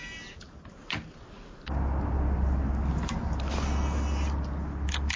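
Shimano SLX DC baitcasting reel whining briefly as the spool spins out on a cast, then a sharp click about a second in. From about two seconds in, a steady low rumble with a few scattered clicks while the reel is worked.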